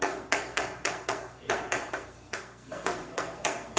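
Chalk tapping and scraping on a chalkboard as words are written: a quick, irregular run of sharp clicks, several a second.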